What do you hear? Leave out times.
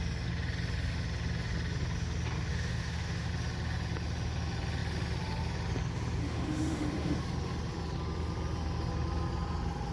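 Fendt tractor's diesel engine running steadily while it works its front-loader bale grab.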